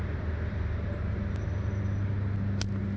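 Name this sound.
vehicle engine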